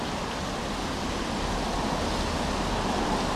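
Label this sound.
road vehicle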